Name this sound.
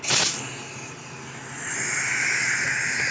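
grinder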